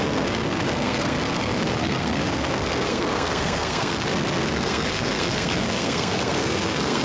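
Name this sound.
wind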